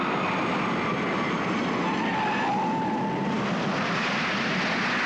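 Jet airliner landing: engine whine falling steadily in pitch over a loud rush of air and engine noise. About three and a half seconds in, the rush turns brighter and hissier as the main gear nears the runway.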